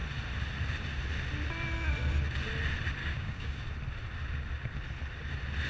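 Wind buffeting the microphone of a camera on a moving bicycle, with a steady low rumble of wind and road noise. About one and a half seconds in, a short run of brief tones steps through several pitches.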